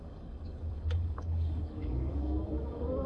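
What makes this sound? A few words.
motor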